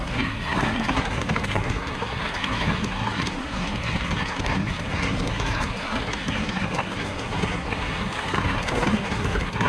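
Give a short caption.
Mountain bike ridden over rough ground: a steady clatter and crackle of tyres and rattling bike parts, mixed with wind noise.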